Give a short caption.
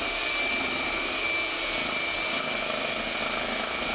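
Two electric hand mixers beating cheesecake batter, a steady motor whine.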